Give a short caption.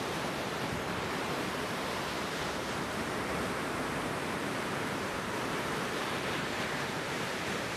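Ocean surf breaking along the beach: a steady, loud rushing roar.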